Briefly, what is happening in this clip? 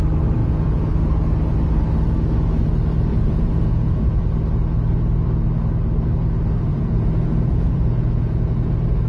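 Plymouth Scamp cruising at steady highway speed, heard from inside the cabin: a constant low engine and road drone, with no rise or fall in engine speed.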